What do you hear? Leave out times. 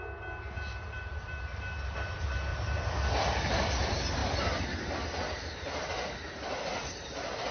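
Amtrak Superliner passenger train approaching and passing.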